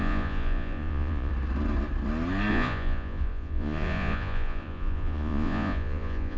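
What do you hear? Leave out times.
KTM dirt bike engine running on a trail ride, heard from the bike itself. Its pitch rises and falls again and again as the throttle is opened and closed.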